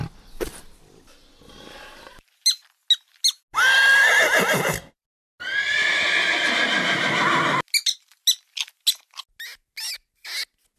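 Horses whinnying: separate short clips cut together with silent gaps between them. Two long whinnies sit in the middle, amid short sharp calls.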